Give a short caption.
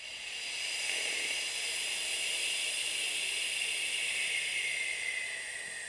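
A woman's long 'shh' exhale, the sounded out-breath of a yoga breathing exercise, pushed out with the lower belly muscles.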